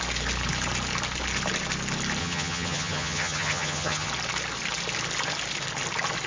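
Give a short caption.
A stream of water pouring from a pipe into a pond, splashing steadily onto the surface, with a low hum underneath.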